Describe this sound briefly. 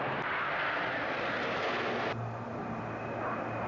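Patrouille Suisse's Northrop F-5E Tiger II jets flying over in formation, their turbojets giving a loud, steady roar whose hiss grows brighter.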